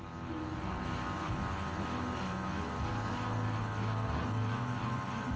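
Steady droning hum of a running machine, with a low hum that swells and drops back a few times. It fades in quickly after a sudden cut at the start.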